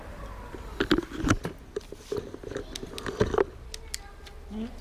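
Sharp clicks and knocks of a shift box (click box) being fitted and screwed onto the rear axle of a SRAM 7-speed internal gear hub, over a low steady rumble.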